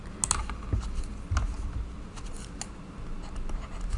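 Stylus tapping and writing on a tablet screen: a string of light, irregular clicks.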